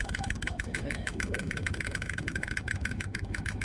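Battery-operated toy duck drummer beating its small plastic drum with rapid, steady taps, over a low hum.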